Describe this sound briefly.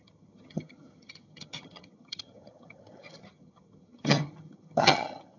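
Plastic wire-harness connectors being worked loose and pulled off a GE dishwasher's main control board, with scattered small clicks and the rustle of wires.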